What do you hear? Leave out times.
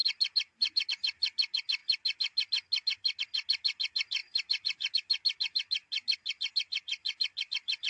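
Kingfisher nestlings begging.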